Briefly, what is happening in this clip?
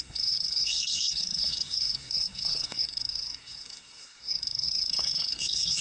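Night ambience of crickets trilling steadily at a high pitch.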